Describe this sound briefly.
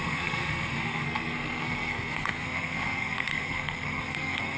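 Can-Am Renegade 800 ATV's V-twin engine running under way, its pitch rising and falling with the throttle.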